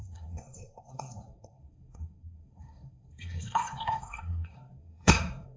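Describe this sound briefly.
Water dripping from freshly drained boiled beans in a plastic colander, with scattered clicks and knocks as the colander is handled.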